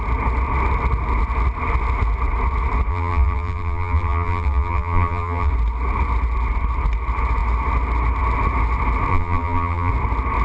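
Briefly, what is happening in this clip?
Wind rushing over the microphone of a handlebar-mounted camera on a moving road bicycle: a steady, unbroken roar with a heavy low rumble.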